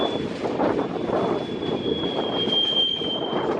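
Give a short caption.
Passenger coach wheels squealing on curved track as the train pulls out of the station.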